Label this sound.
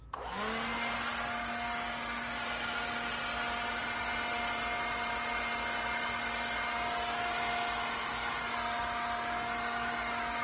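power sander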